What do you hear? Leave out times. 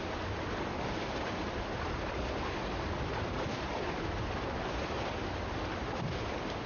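Water rushing and churning out of the foot of a turning Archimedes screw hydro turbine: a steady rush with frequent small splashes.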